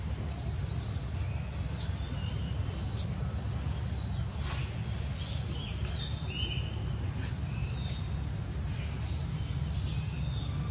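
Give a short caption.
Forest ambience: many short bird chirps and calls scattered throughout over a steady high insect drone, with a constant low rumble underneath.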